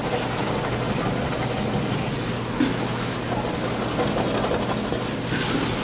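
Pencil shading on paper: faint, soft scratching strokes over a steady low hum.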